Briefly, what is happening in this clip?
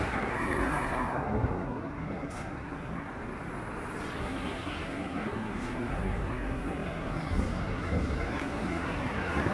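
Steady city street traffic, with a vehicle passing close by.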